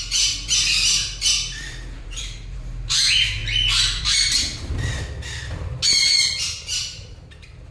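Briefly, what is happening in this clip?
Caged budgerigars calling: rapid, repeated bursts of shrill chirps and squawks, overlapping and almost unbroken.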